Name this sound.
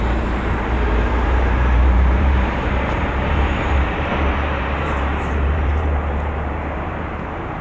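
vehicle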